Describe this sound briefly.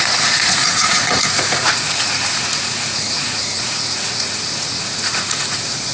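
Cutlets sizzling as they deep-fry in hot oil.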